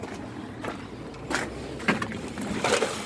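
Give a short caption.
Scattered knocks and scrapes of a gloved hand rummaging through plastic and cardboard in a box, over a steady outdoor background noise.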